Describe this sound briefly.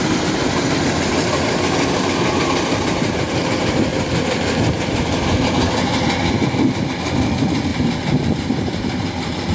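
Kubota DC-105X crawler combine harvester running under load while it cuts and threshes rice: a steady, dense engine-and-machinery clatter with the rattle of its tracks.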